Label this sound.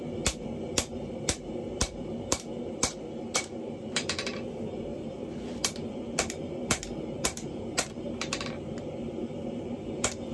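hammer on anvil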